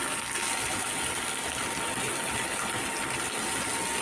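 Sliced ivy gourd frying in oil in a steel pan: a steady sizzle, with a few faint clicks.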